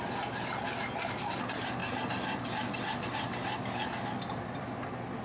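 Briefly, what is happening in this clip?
Wire whisk stirring polenta in an enamelled cast-iron pot.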